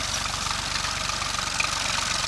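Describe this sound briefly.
Massey Ferguson 135 tractor engine running steadily under load as the tractor pulls and drives a rotary hay tedder.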